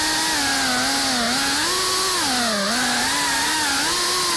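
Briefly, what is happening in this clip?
FPV quadcopter's motors and propellers whining loudly right at the onboard camera, the pitch constantly rising and falling with the throttle over a rush of air.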